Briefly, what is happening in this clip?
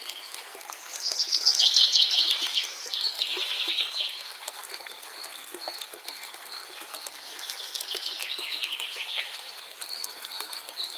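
Chopped onions sizzling faintly in oil in a nonstick frying pan.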